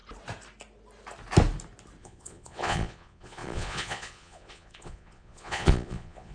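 Notebooks and papers handled on a tabletop: a few short knocks and bangs, the loudest about a second in, with rustling of paper in the middle.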